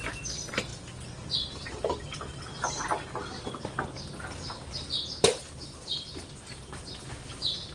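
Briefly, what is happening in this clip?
A steel bar striking and scraping in soil.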